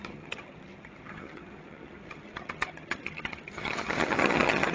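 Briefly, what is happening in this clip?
Pigeons cooing, with several louder bursts of wing flapping.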